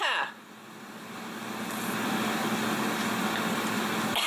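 Quaker parrot making short, sharp squawks whose pitch drops quickly at the start. A soft hiss then swells slowly and holds for a few seconds. Near the end come more clicks and quick falling squawks.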